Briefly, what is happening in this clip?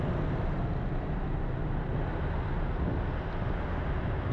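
Steady road traffic noise.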